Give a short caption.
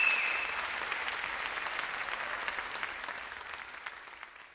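Crowd cheering and applauding.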